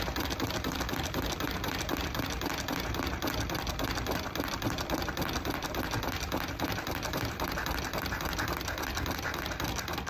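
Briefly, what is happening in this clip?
Treadle sewing machine running steadily, free-motion stitching through water-soluble paper in an embroidery hoop: a fast, even clatter of needle strokes, a lot noisier with paper than with fabric.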